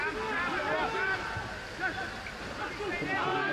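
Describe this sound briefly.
Players' shouts and calls carrying across an outdoor football pitch during play. They are distant.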